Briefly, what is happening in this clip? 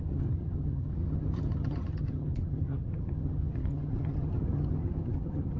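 Cabin noise of an Airbus A320neo airliner: a loud, steady low rumble of engines and airflow, with scattered light rattles and clicks.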